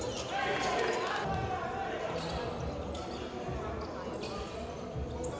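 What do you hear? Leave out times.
Live sound of an indoor basketball game: the ball bouncing on the court as players dribble, with players' voices calling out and echoing around the hall.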